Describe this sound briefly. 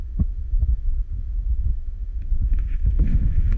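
Heavy, muffled low rumble of river current heard with the camera held underwater in its housing.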